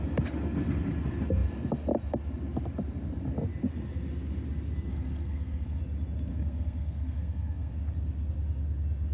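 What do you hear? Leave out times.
Freight train of tank and hopper cars rolling past, wheels rumbling and hissing on the rails with a few sharp clanks, the sound gradually fading.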